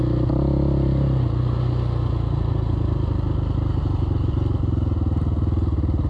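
KTM 525 XC quad's single-cylinder four-stroke engine running at low speed. The revs are held a little higher at first, then drop about a second in and settle into a steady, lower run.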